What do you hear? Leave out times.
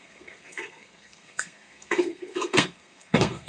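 A metal spatula scraping and clinking against an iron kadai, at irregular moments, while chopped cabbage is stir-fried over a wood fire, with a faint steady sizzle underneath.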